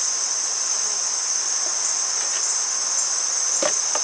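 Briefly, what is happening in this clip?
A steady high-pitched chorus of singing insects, with scattered knocks and clatter of wooden hive boxes and lids being handled.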